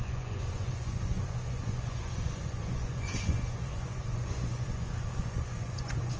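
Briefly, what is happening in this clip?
Steady low hum with hiss behind it, unbroken throughout.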